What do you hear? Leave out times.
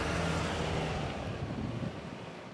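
A motor vehicle passing by.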